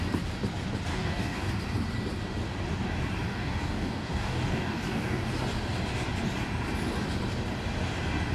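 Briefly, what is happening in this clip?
Coal train's steel hopper cars rolling past, their wheels clicking over the rail joints above a continuous rumble.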